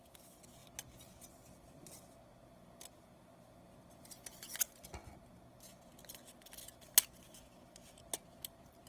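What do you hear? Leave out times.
Scissors snipping thin aluminium beer-can sheet, trimming the petals of a can flower: a few scattered sharp snips.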